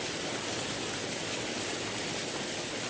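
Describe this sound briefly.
Flowing water rushing steadily and evenly, without change.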